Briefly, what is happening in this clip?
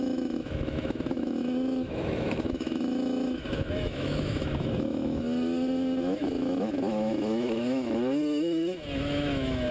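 Yamaha YZ85's single-cylinder two-stroke engine running hard under the rider, its pitch falling and rising with throttle and gear changes, with a few brief drops in loudness as the throttle is let off.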